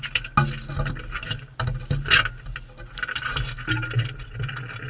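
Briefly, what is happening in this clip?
Galahs feeding right at the microphone: a dense run of quick clicks and scrapes from beaks and claws working seed on the feeding tray, with bouts of rasping noise coming and going.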